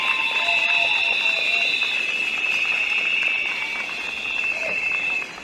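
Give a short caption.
A rally crowd blowing whistles: several high whistle tones held together.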